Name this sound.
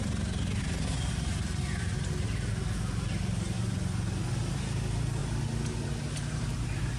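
vehicle engine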